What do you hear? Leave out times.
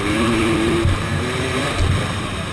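Dirt bike engine heard onboard, revving up and easing off over and over as the rider accelerates and shifts through the gears, with the pitch climbing in repeated sweeps.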